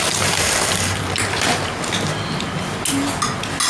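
A few light clicks of a fork and spoon against a glass bowl of noodles, over low steady background noise, with a short noisy scrape near the end.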